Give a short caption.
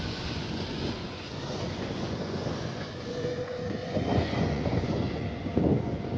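Propeller engine of the FWD 200B unmanned aircraft droning steadily as it flies overhead.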